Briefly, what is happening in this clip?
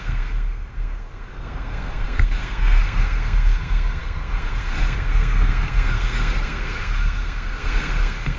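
Ride noise from a Honda DN-01 motorcycle picked up by a GoPro on the bike: a heavy low rumble of wind buffeting and engine under a hiss with a steady whine.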